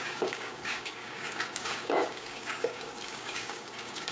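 Bare hands squishing and kneading raw ground beef mixed with egg, breadcrumbs and Parmesan in a mixing bowl: irregular wet squelching with small clicks, and a sharp knock about two seconds in.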